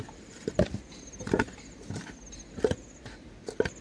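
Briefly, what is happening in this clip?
Raw chicken feet and taro slices knocking and clattering into an aluminium pot.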